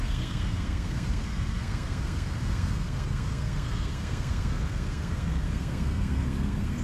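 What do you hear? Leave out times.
Steady low rumble of city road traffic, an even drone with no single vehicle standing out.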